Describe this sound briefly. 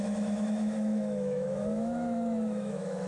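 Small motor running at high revs, its pitch wandering up and down with the throttle.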